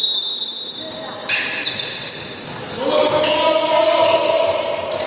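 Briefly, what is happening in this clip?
A handball bouncing on a wooden sports-hall floor among shouting voices, all echoing in the large hall.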